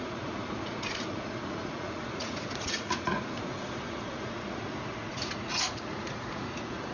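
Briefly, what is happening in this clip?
Aluminium foil crinkling and crackling in a few short bursts as hands work over it.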